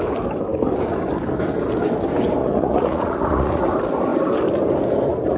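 Self-serve car wash foam brush scrubbing a car's hood and grille, with a steady rush of foaming soap flowing out of it.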